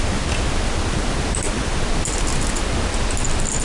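Computer keyboard keys clicking in scattered short runs of faint ticks as code is typed, over a steady low hum.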